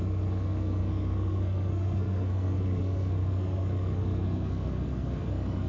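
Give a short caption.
Cabin noise of a Cessna 208 Grand Caravan's single Pratt & Whitney PT6A turboprop at takeoff power during the takeoff roll and liftoff.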